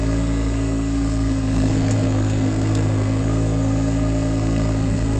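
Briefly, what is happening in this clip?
Polaris RZR side-by-side's engine running loud under changing throttle while driving a dirt trail, heard from inside the open cab.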